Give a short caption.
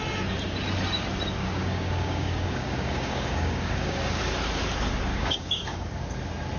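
JCB JS140 tracked excavator's diesel engine running steadily under load as it digs, with the hydraulics working the boom and bucket.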